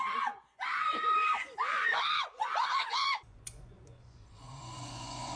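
High-pitched screaming in four short bursts, each a run of rising-and-falling shrieks. It cuts off about two-thirds of the way in and gives way to a low hum and a soft breathy noise.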